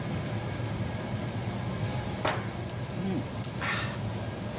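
A man downing a shot of soju: a sharp knock about halfway through, then a short breathy gasp after the shot. A steady low hum runs underneath.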